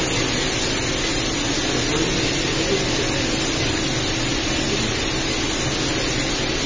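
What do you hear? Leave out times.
Steady hiss with a faint low hum underneath, unchanging throughout, with no distinct knocks or voices.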